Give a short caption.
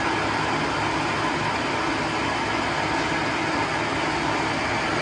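Clausing Colchester 17-inch lathe running with no cut, its spindle and chuck turning, giving a steady machine hum with a few faint steady tones.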